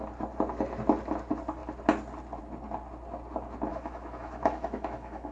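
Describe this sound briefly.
Omega Pro 48 boar-bristle shaving brush whisking soap lather in a bowl: a faint, fast, soft crackling patter of bristles working the foam.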